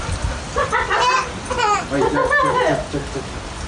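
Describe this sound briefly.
Storm wind rumbling on the phone's microphone.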